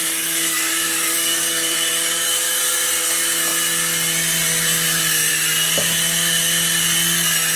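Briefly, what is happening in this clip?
Falcon X micro RC helicopter's small electric motors and rotors whirring in steady flight, a buzzing hum whose pitch shifts up and down a little several times.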